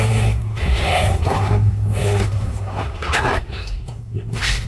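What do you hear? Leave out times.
Steel trowels scraping and slapping wet plaster onto a block wall in irregular strokes.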